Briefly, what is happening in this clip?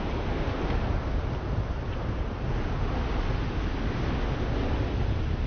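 Wind buffeting the microphone over the steady wash of sea surf.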